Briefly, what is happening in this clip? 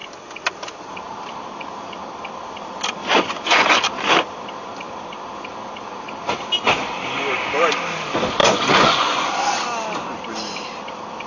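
Car dashcam audio.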